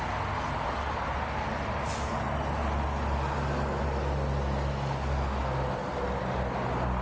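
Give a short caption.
Steady multi-lane highway traffic going past: tyre noise and engine rumble from cars and heavy trucks, swelling as big vehicles pass.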